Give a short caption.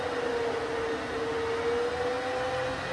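Harrison Alpha 400 CNC lathe's spindle and 10 hp drive running under power with a loud whirr and a whine.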